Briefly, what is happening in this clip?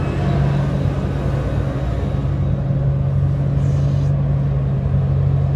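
Liebherr R 984 crawler excavator's large diesel engine running steadily under load as the machine swings, digs and lifts a full bucket.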